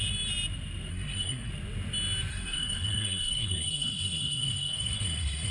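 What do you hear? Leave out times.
Several motorcycles riding together in a slow-moving pack, engines running with a loud, steady low rumble.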